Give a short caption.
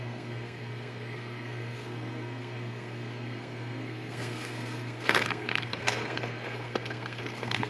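A steady low hum runs throughout.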